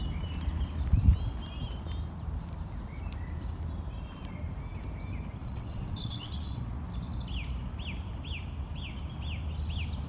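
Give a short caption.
Songbirds singing and chirping.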